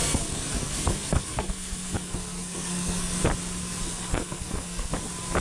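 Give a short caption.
A tow boat's engine running steadily at towing speed, with water rushing in the wake and wind buffeting the microphone.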